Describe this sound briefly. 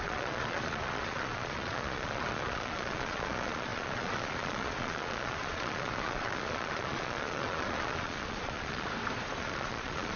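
Steady rain falling, an even hiss of drops, with a few sharper ticks now and then.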